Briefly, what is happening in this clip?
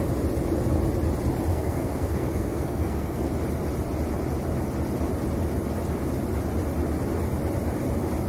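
Brush-roller root-vegetable washing machine running steadily with carrots on it: a constant motor drone under the rolling brushes and the carrots tumbling over them.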